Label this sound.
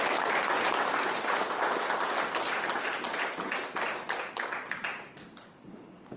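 audience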